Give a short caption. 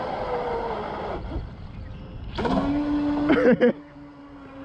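Electric motor of a radio-controlled speedboat running, its pitch rising and falling with the throttle.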